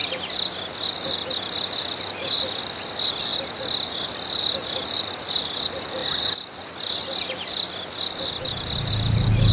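Crickets chirping faintly in a steady, even pulse. A low rumble starts to build near the end.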